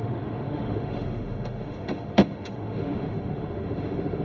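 Truck diesel engine and road noise heard inside the cab of a Hino tractor unit on the move, a steady low hum. Near the middle come four short sharp clicks within about a second, the third the loudest.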